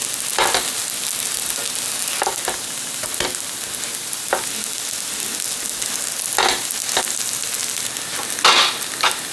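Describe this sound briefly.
Kale pancakes sizzling and crackling as they fry in vegetable oil in a pan, with a handful of louder pops.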